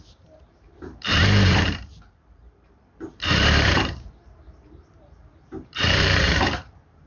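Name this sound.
sewing machine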